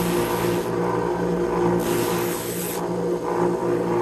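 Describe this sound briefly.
Small vertical belt sander running with a steady motor hum while a thin wooden strip is pressed against the moving belt again and again, giving short bursts of wood being ground down.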